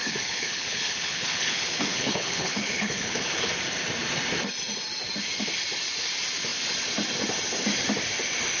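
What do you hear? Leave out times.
Locomotive-hauled Intercity train running along the platform. There is a heavy rumble as the head end passes.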